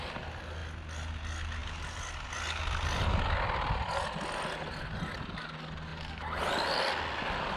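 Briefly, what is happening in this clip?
Small electric RC truck, an Arrma Mojave Grom, driving fast on asphalt: its electric motor whines and its tyres hiss on the road surface. It comes on loud several times as it accelerates or passes close.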